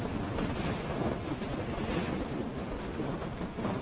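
Steady rushing wind and road noise from a Kymco KRV scooter cruising at about 109 km/h, with no clear engine note standing out.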